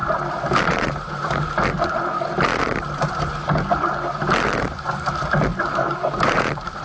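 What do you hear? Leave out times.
Coxless four rowing shell under way at race pace: water rushing along the hull and wind on the microphone, with a steady low hum underneath.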